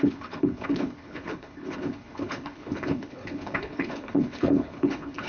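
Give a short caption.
Clicking and knocking of an aluminium LED street light's pole-arm bracket being handled and fastened by hand and with pliers.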